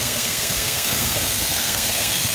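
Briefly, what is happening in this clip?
Thin waterfall falling free from a rock ledge and splashing onto the rocks and pool below: a steady hiss of falling water and spray that grows a little louder as the microphone moves in behind the falling water. A few brief taps late on.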